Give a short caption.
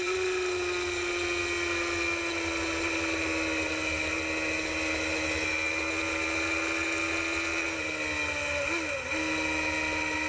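Suzuki GSX-R750L racing motorcycle's inline-four engine running hard at high revs, heard from on board the bike.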